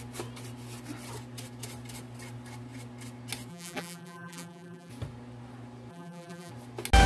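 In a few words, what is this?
wiping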